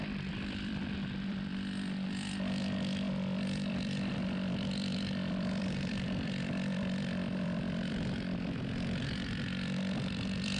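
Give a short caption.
Honda Dio scooter's single-cylinder engine running with its silencer (muffler) removed, its open exhaust giving a loud, steady drone as it is ridden along.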